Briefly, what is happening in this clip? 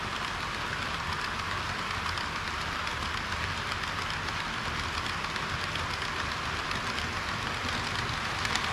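HO-scale model trains rolling along sectional track: a steady metallic rolling hiss with fine clicking from the wheels.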